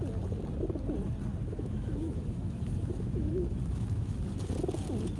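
Pigeons cooing: repeated low, wavering coos, several overlapping, over a steady low rumble.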